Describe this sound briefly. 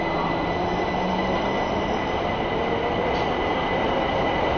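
Southern Class 377 Electrostar electric multiple unit running along the platform, the rumble of its wheels on the rails under a motor whine.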